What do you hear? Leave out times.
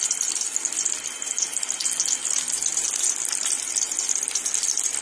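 Steamed eggplant frying in hot cooking oil in a pan: a steady sizzle with fine crackling, as spoonfuls of beaten egg and corned beef mixture are poured over it.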